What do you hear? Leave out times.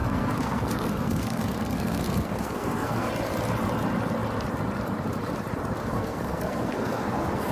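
Wind on the microphone and road noise while riding a road bike along a road with motor traffic.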